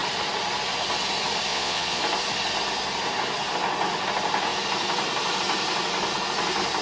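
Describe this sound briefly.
Small electric wood lathe running while a hand chisel cuts a spinning wooden handle blank: a steady scraping rasp over the motor's hum.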